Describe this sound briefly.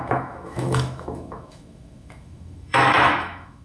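Homemade jiggly slime, still sticky, being squished in a glass bowl and slapped down onto the table by hand: a string of sudden slaps and squishes.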